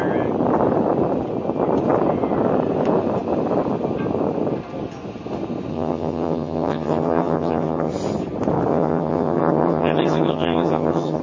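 Steady rushing outdoor background noise, with indistinct voices now and then and a few faint clicks.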